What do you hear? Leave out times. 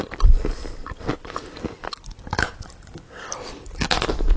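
Close-miked chewing of soft, wet white chalk paste: crackling, crunching bites and moist mouth sounds.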